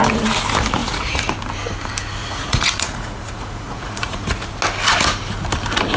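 Packaging of a colouring-book and marker set crinkling and tearing as it is opened by hand, with a few sharp crackles in the second half.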